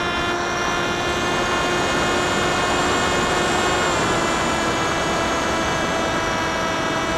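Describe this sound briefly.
Electric motor and propeller of a Popwing FPV flying-wing plane, heard from the onboard camera: a steady whine over wind rush.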